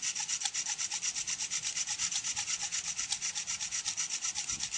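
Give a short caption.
Friction-fire hand drill: a garden dill spindle tip spun back and forth between the palms, grinding into a balsam fir hearth board in rapid, even strokes with a dry, scratchy rubbing.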